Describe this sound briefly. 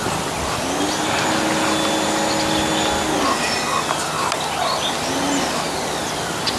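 Birds chirping and calling, faint.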